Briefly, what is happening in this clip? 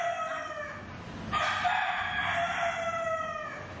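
Rooster crowing.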